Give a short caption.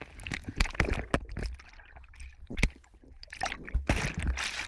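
An action camera fixed to a driftwood stick is jostled and dragged through sand and shallow surf. Wind buffets the microphone and the mount knocks repeatedly, while seawater sloshes and splashes over the camera.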